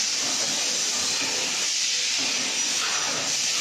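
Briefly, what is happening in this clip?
Wheel rim flash butt welding line running: a loud, continuous hissing and crackling noise over a steady low machine hum.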